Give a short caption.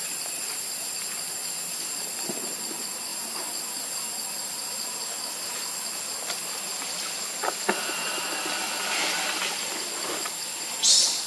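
Steady, high-pitched chorus of insects such as crickets or cicadas.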